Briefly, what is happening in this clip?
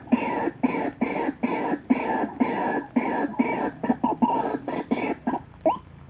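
White-breasted waterhen calling.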